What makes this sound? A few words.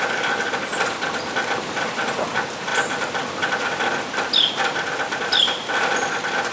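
songbird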